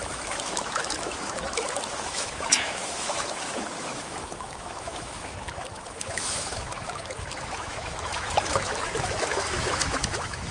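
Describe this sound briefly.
River current running steadily over a shallow chute, with a few brief clicks.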